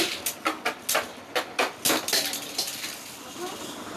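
Beyblade spinning tops ripped from their launchers into a plastic stadium with a loud zip, followed by a quick run of about ten sharp clacks over two seconds as the tops collide with each other and the stadium wall.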